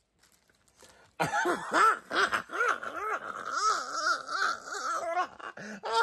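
A man laughing: a run of rising-and-falling cries, about three a second, starting about one and a half seconds in after near silence.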